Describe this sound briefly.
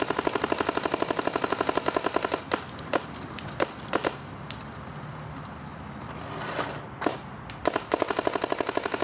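Smart Parts Shocker RSX electropneumatic paintball marker firing rapid, continuous strings of shots on compressed air.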